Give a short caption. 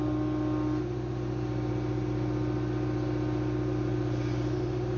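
Kubota KX057-4 mini excavator's diesel engine running steadily while the boom, bucket and thumb grab and lift a log.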